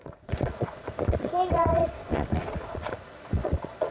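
Irregular knocks and thumps, with a short voiced sound about two seconds in.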